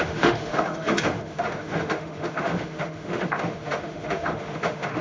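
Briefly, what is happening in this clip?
Bosch Serie 4 VarioPerfect washing machine in its rinse cycle: water sloshing and running in the drum.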